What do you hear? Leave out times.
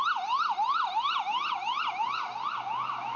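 FDNY ambulance siren in fast yelp mode.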